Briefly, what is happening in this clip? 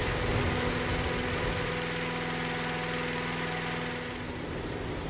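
Hot air balloon propane burner firing into the envelope during hot inflation.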